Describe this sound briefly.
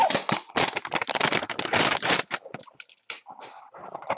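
Cellophane-wrapped trading-card hanger boxes and their cardboard carton being handled: plastic wrap crinkling and cardboard rustling and scraping. A few short clicks come first.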